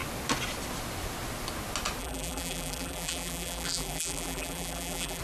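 Scattered sharp clicks and taps, about seven, the loudest about three and a half seconds in, from the plastic back case of a Casio fx-7400G Plus calculator being handled and worked with a small metal tool.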